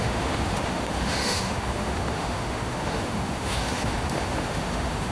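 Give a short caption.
Steady rain falling and pattering on wet ground as an even hiss, with a few sharp clicks of drops.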